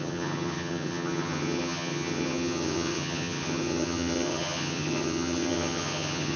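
Automatic scooter engine revved up and down several times with the throttle, running smoothly with the turn signal off. It is the normal sound, free of the sputtering that comes only when the turn signal is switched on.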